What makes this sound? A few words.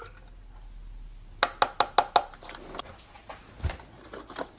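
liquid pouring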